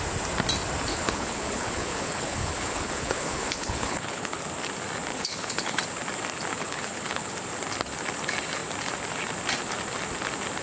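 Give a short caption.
Steady rain falling on the tent canvas and the ground, with scattered light clicks and clinks of aluminium tent poles being handled.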